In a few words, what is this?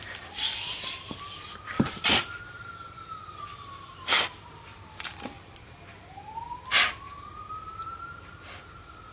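siren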